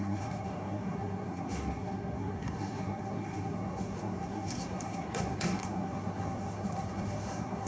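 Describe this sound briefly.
Steady mechanical hum of kitchen equipment, with a few light clinks and scrapes of a serving spoon on a ceramic plate as rice is spooned onto it.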